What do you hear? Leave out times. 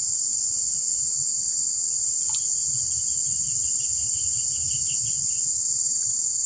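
Steady, high-pitched drone of a dense insect chorus.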